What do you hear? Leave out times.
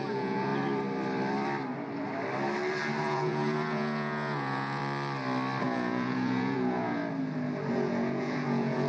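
NASCAR stock car's V8 engine revving up and down again and again during a burnout, the rear tires spinning against the pavement.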